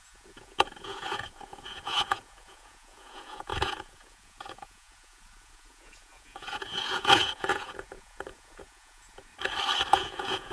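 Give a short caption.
Handling noise on an action camera: fabric and harness straps rubbing and scraping against the camera in several irregular bursts, with a few sharp clicks.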